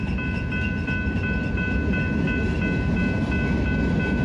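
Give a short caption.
Freight train's cars rolling past.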